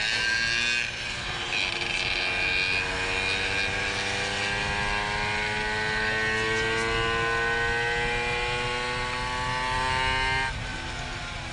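Vespa 50 Special's two-stroke engine pulling hard under throttle, its pitch climbing slowly for about ten seconds and then dropping sharply near the end. Wind rushes over the onboard microphone throughout.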